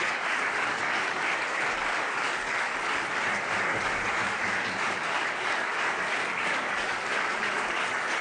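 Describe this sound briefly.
A large audience applauding steadily: a dense, sustained wash of hand claps.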